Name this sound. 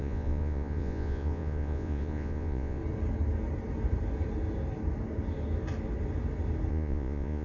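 machine hum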